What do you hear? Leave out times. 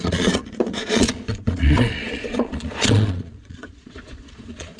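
Wooden pipe boxing being prised and torn apart by hand with a screwdriver-type tool: irregular cracks, knocks and scrapes of splintering board and timber.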